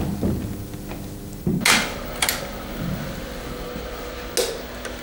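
Three sharp, short clicks: one about one and a half seconds in, a lighter one just after, and another near the end, over a quiet background.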